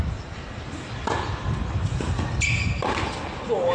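Tennis ball struck by rackets and bouncing on a hard court during a rally. There is a sharp pop about a second in, a brief high-pitched squeal near the middle, and another sharp pop about three seconds in.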